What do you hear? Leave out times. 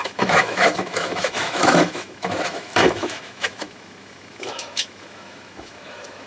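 Long cardboard shipping box being opened by hand: cardboard flaps rubbing and scraping.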